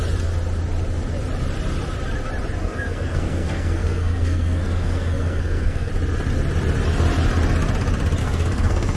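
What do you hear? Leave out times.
Street ambience: a steady low rumble of car and scooter traffic under a haze of crowd noise, with no single event standing out.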